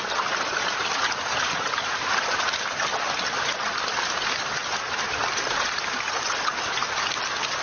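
A dense crowd of farmed eels writhing and splashing in shallow water around blocks of feed paste at feeding time, making a steady, crackling patter of many small wet splashes.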